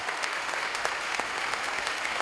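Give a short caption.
Audience applauding: dense, steady clapping that breaks out all at once and keeps up at an even level.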